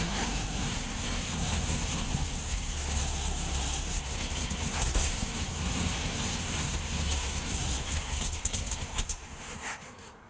1970 VW Bug Engine Starting Sputtering
Using a Zoom H2n to record the sound of my 1970 VW Beetle as I started it.